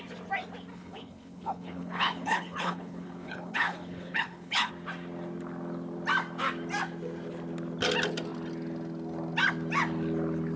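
Dog barking excitedly and repeatedly while running an agility course: dozens of short, sharp barks in irregular bursts, over a steady low hum.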